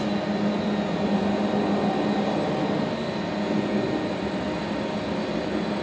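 Fanuc S420iF industrial robot arm moving through a test program: its servo motors and gear reducers give a steady mechanical hum with a low whine that swells and fades as the arm moves. The robot is running normally on its repaired power supply.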